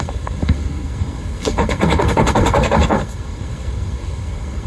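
A coin scratching the coating off a scratchcard: a faint, quick run of scrapes, about eight strokes a second, lasting just over a second from about two seconds in, after a light tick near the start.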